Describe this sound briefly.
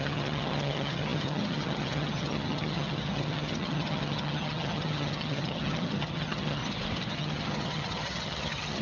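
Miniature steam locomotive on the run, giving a steady hiss and rush of steam exhaust mixed with the running noise of the train on the track.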